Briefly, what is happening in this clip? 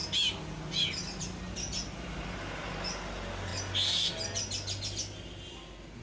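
Sooty-headed bulbul mimicking the calls of an Asian pied starling.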